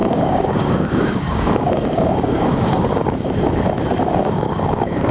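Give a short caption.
Steady rumble of wind on the microphone, mixed with the rolling noise of inline speed skate wheels on asphalt.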